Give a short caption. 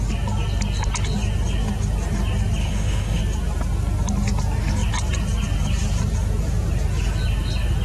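Forest ambience: a steady low hum under bouts of a fast, pulsing chirp from birds or insects that come and go, with a few sharp clicks and ticks.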